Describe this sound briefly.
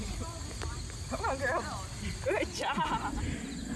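A four-month-old puppy barking and yipping at a helper during bite-work training.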